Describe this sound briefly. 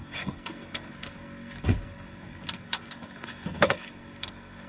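Rummaging through gear on a fibreglass boat while searching for pliers to unhook a fish: scattered clicks, knocks and rattles.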